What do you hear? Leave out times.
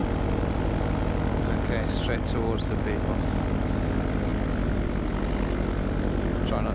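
Paramotor's two-stroke engine and propeller running steadily under power, heard from the pilot's seat with wind rushing past.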